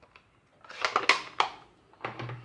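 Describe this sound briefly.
Rustling and light clicks of crafting supplies being handled on a tabletop: a few short bursts of noise, as the ink pad is cleared off the work mat and the stamped paper is handled.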